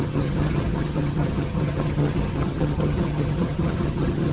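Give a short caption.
Puffing Billy narrow-gauge train running steadily along the track, a continuous rumble of wheels on rail.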